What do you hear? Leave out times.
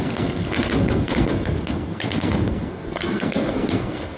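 Funke Fireball 200 fireworks going off overhead.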